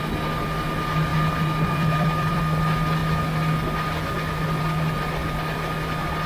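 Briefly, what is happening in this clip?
Sport motorcycle engine holding a steady cruise in sixth gear at about 73 mph.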